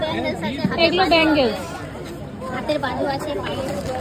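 People talking, no clear words: background chatter.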